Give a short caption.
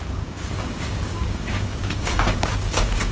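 Curtains being drawn back from a window: fabric rustling with a run of quick sliding swishes.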